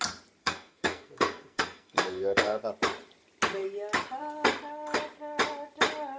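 Cardamom being pounded with a metal pestle in a small stainless-steel mortar cup: sharp metallic knocks at a steady pace of about three a second, with a short pause about three seconds in.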